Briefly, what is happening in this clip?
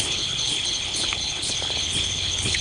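Crickets calling at night.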